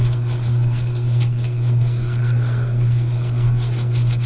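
Cloth shop towel rubbing over a textured painted plaque, faint dry scrubbing strokes as brown paint is wiped back off the raised castings. A steady low hum runs underneath.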